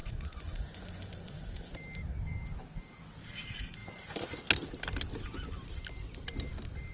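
Wind on the microphone and handling knocks in a small fishing boat while a hooked bass is being fought to the boat, with the sharpest knock near five seconds in. A run of faint sharp clicks and a faint high beep repeating on and off run underneath.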